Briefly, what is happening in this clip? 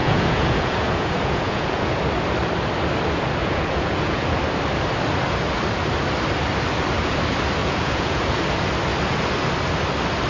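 Fast-flowing river rushing over flat rock slabs and low ledges in small falls and rapids, a steady, unbroken rush of white water.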